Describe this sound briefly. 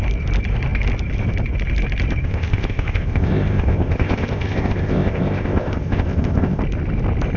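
Steady wind rumble on the microphone and the rolling of a dog scooter's wheels over a rough grass and dirt trail while a two-dog team pulls it.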